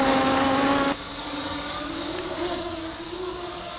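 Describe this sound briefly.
Walkera Runner 250 racing quadcopter's brushless motors and propellers whining steadily as it comes in to land.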